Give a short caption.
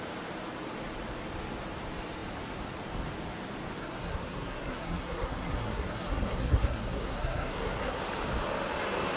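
City street ambience: a steady hum of traffic on the adjacent road.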